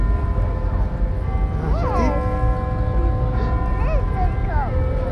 Cité de Westminster, Grand Londres, Royaume-Uni - BINAURAL Big Ben!
BINAURAL RECORDING (have to listen with headphones!!)
Big Ben "ringing"